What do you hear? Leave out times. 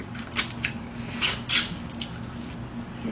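Close mouth sounds of eating corn on the cob dipped in sauce: a few short, wet clicks and smacks as the last kernels are bitten and sucked off the cob, spaced irregularly.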